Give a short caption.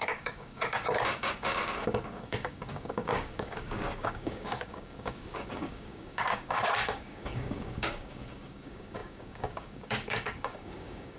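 Hard plastic parts of a Gtech AirRam vacuum's brush head being handled and reassembled.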